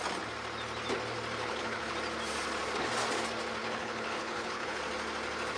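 Automated side-loader garbage truck running steadily with an even engine hum while its hydraulic side arm lifts a trash cart.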